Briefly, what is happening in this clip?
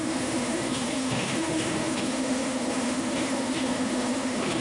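Egg frying in hot oil in a steel wok over a gas burner: steady sizzling and burner noise, with the metal spatula scraping and tapping against the wok.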